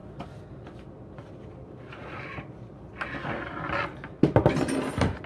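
Kitchen handling sounds: a few light clicks and rustling, then a plate of fried coconut shrimp set down and slid across the counter about four seconds in, a clattering scrape that is the loudest sound.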